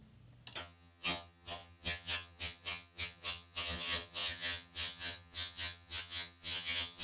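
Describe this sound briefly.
3D-printed plastic flying tourbillon mechanisms ticking, their escapements clicking rapidly and unevenly.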